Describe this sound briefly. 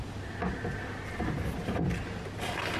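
Handheld manual can opener clicking and clunking on a tin can in irregular strokes. The opener is bent, so it grips and cuts badly.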